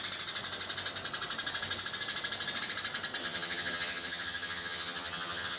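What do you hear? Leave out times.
Caged Eurasian tree sparrow singing.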